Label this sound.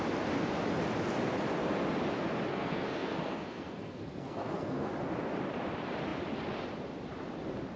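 ocean waves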